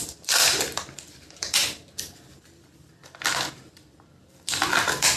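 Plastic Kinder Joy egg being pulled apart and its foil-film seal peeled back: a few short clicks and rustles, then a longer stretch of crinkling near the end.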